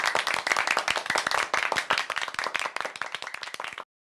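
Applause: many hands clapping fast and steadily, easing off a little before it cuts off abruptly near the end.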